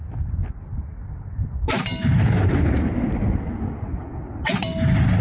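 Two rifle shots about three seconds apart, each followed by the ringing clang of a hit on a steel target and a rolling echo.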